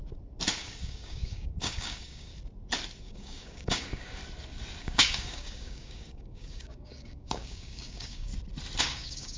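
A hand farming tool striking weeds, stalks and soil while land is cleared, in sharp, irregular strokes about one a second.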